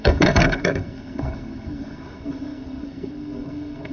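Several quick knocks and thumps on the boat in the first second, then a low steady hum.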